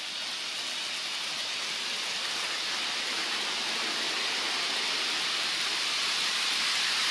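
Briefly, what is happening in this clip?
Steady rushing hiss of HO scale model freight cars rolling past close by, a long string of ore cars running along the track.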